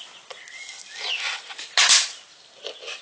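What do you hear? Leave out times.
Light knocks and clatter of handling kindling and a knife cutting lamb offal on a wooden board.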